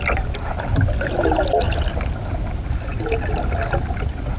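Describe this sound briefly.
Water sloshing and gurgling around a GoPro in its waterproof housing mounted under a moving kayak, over a steady low rumble.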